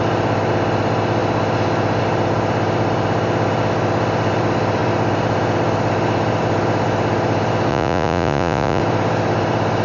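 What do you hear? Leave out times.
A steady mechanical hum with a faint regular pulse, like an engine or motor running at a constant idle, unchanged throughout.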